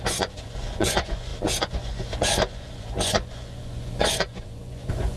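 Metal-on-metal clicks from the bearing carrier retainer ring and its tool being turned in by hand in an outboard lower unit, about seven clicks spaced roughly two-thirds of a second apart, over a faint steady hum.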